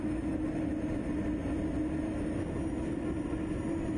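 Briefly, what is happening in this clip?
Loud, steady aircraft turbine noise on an airfield ramp.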